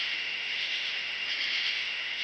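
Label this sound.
insects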